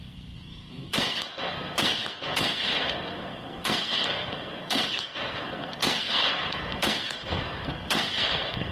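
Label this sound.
rifle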